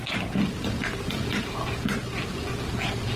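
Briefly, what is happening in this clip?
Close-up chewing of a fried mozzarella stick: wet mouth clicks and smacks at an uneven pace.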